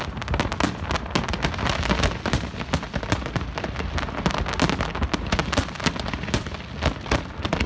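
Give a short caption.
Fireworks display in a dense barrage.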